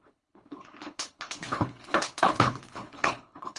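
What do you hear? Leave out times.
Hard plastic parts of a Dyson DC41 vacuum cleaner knocking and clattering as it is taken apart by hand: a single click.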